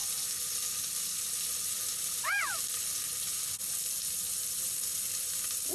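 Diced onion and jalapeño frying in olive oil in a deep pot: a steady sizzle. Two brief squeaks that rise and fall in pitch cut through it, about three seconds apart.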